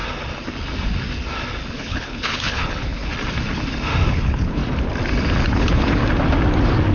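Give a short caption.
Mountain bike rolling down a dirt and gravel track, its tyres crunching and the bike rattling over bumps, with wind buffeting the action camera's microphone.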